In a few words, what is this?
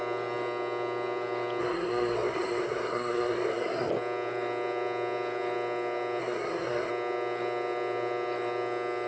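electrical hum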